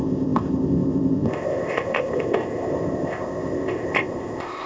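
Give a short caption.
Road noise of a car driving on a highway, heard from inside as a dashcam records it, with a handful of sharp clicks scattered through it.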